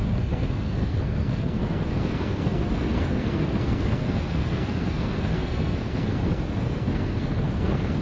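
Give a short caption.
Steady wind rushing over the microphone of a camera on a moving car, mixed with continuous road noise at highway speed.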